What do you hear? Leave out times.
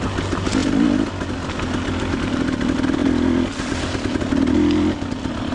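Dual-sport motorcycle engine worked hard through deep mud.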